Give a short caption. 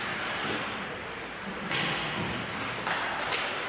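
Ice hockey play on a rink: skates scraping the ice under several sudden thuds and clacks of sticks and puck against the boards.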